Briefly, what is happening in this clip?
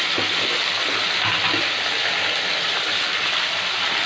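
Oil sizzling steadily in a kadai of frying potatoes and masala paste over a gas flame, with a few faint clicks and pops scattered through it.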